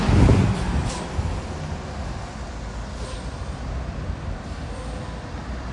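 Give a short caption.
Road traffic at a city intersection.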